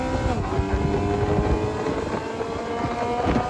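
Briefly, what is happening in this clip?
Straight-piped BMW E93 M3's S65 V8 heard from inside the open cabin: a loud, deep drone that eases off briefly.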